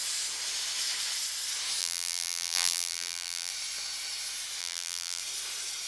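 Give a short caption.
Compressed air jet hissing steadily as it blows rinse oil and dirt off a circuit board.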